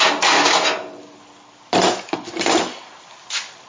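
A corrugated plastic hose and a 3D-printed plastic split ring being handled against a metal cart frame. A scraping rustle fades out within the first second. Then a sharp knock comes about two seconds in, a short clatter follows, and a light tap near the end.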